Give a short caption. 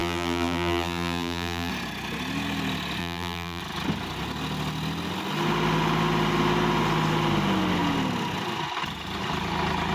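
Sonalika DI-50 RX tractor's diesel engine revving up and down as the tractor pulls through deep mud, its pitch rising and falling several times.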